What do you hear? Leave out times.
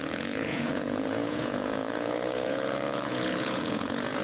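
Several supermoto motorcycle engines racing, revving up and down as the bikes brake into corners and accelerate out. Many engine notes overlap, rising and falling continuously.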